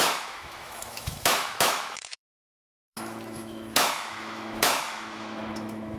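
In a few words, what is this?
pistol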